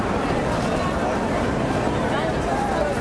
Istanbul, Istiklal caddesi at night
Istiklal Caddesi, the street of the many manias. Whatever you do expect, its there. If there is such a thing as the aesthetics of the crowds, it comes to a climax in this place during the night. The result is a sonic conundrum. The recording was made walking down the street for approximately 500 meters.
17 September, 22:28